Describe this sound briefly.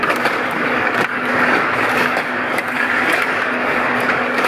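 Stiga Play Off table hockey game in play: frequent sharp clicks and knocks of the puck against the players' plastic figures, the boards and the rods, over a steady murmur of voices in the hall and a low hum.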